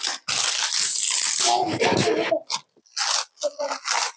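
Handling noise from a metal-and-plastic spotlight fitting being turned and pulled apart by hand: a run of short scraping, crinkling rustles.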